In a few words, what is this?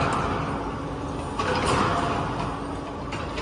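packing machine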